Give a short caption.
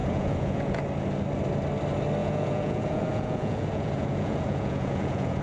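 Arctic Cat Jag 440 Deluxe snowmobile's two-stroke engine running steadily, with a couple of brief small rises in engine speed.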